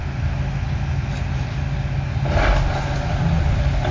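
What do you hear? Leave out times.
Hitachi 250 tracked excavator's diesel engine running steadily while its demolition grab tears at a brick wall, with three crashes of falling brick and rubble.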